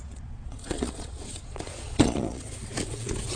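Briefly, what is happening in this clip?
Cardboard box being opened by hand: the flaps are pulled back and the plastic-wrapped contents rustle, with a few light knocks and scrapes.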